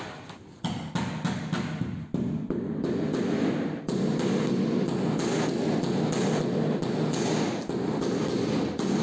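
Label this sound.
rubber mallet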